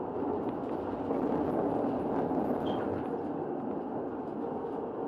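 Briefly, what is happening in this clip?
Munich R 2.2 low-floor tram running along street track, heard from inside.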